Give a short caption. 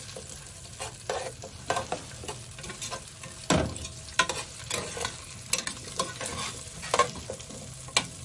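Sliced carrots and bell peppers sizzling in hot oil in a metal pot, being lightly fried, while a spatula stirs them and scrapes and knocks against the pot.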